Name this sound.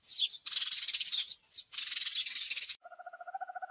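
bird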